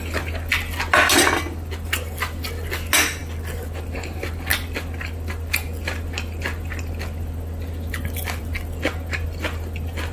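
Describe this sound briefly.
Metal spoon clinking and scraping against a ceramic plate in scattered sharp clicks, with chewing between them and a steady hum underneath.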